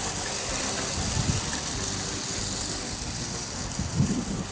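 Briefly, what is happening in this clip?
Andersons LCO-1000 walk-behind broadcast spreader pushed across a lawn, its wheels, gears and spinning impeller rattling steadily as it flings out granules.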